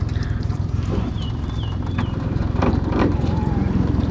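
Boat's outboard motor idling steadily, a low even rumble. A few short, high warbling calls sound over it about one and a half seconds in.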